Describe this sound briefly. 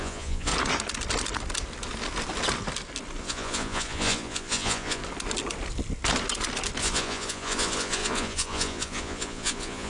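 Mountain bike descending a dirt forest trail at speed: the tyres rumble and crackle over the dirt and roots and the bike rattles, with wind noise on the camera's microphone and a few brief lulls.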